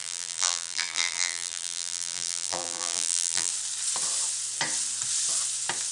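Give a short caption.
Chopped onions sizzling in oil in a non-stick wok, a steady hiss.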